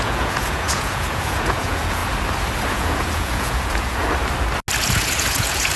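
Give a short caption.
Running water of a shallow stream trickling and gurgling, with a low rumble underneath.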